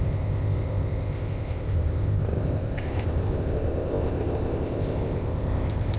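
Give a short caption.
Honda Forza 250 scooter's single-cylinder engine running steadily as it rides off, a low even hum under road and wind noise.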